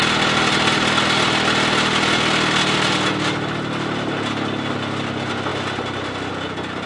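Antique Frank H. Clement surface sanding drum sander, its 30-inch drum belt-driven by a 5 hp electric motor, running with a steady hum while a board is pushed over the drum; the sanding scratch stops about three and a half seconds in and the machine runs on free. The drum spins too fast and vibrates heavily; the owner says it needs balancing.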